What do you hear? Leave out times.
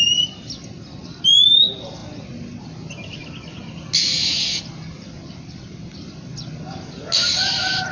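Female oriental magpie-robin (kacer) giving its typical call, the one used to draw in males.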